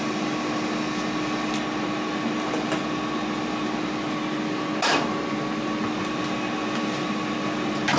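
Ninja air fryer running with a steady fan hum while cooking. A few short sharp knocks break in about halfway, again a few seconds later, and twice near the end as things are handled on the counter.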